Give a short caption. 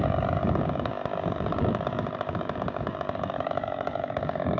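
Stihl MS 381 two-stroke chainsaw running at high revs while cutting into a rain-tree log. The engine speed dips briefly and picks back up several times.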